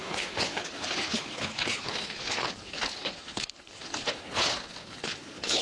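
Handling noise: a handheld camera being carried, its microphone rubbing against a fleece jacket and fingers, giving irregular rustling and scraping with sharp little knocks.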